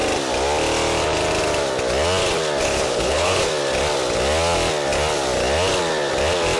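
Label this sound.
chainsaw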